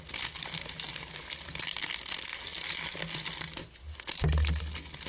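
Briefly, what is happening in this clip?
White gym chalk blocks crushed and crumbled between the fingers: dense, dry crunching and crackling in handfuls with short pauses, and one louder thump late on.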